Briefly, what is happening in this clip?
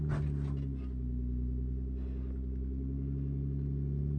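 Jeep Wrangler engine running at low revs under load as it crawls up a rock ledge.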